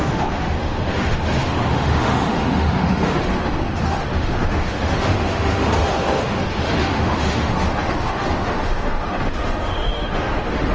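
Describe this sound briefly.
Freight train of covered hopper cars and tank cars rolling past on the nearest track: a steady rumble of steel wheels on the rails with clicking and clanking.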